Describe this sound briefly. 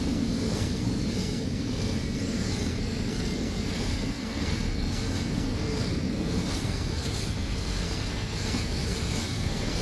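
Container wagons of an intermodal freight train rolling past at speed: a loud, steady rumble of steel wheels on rail, with a rapid run of clicks from the wheels passing over the rail joints.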